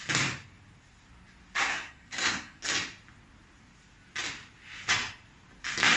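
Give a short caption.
Nylon fabric of a down jacket being ripped apart by hand.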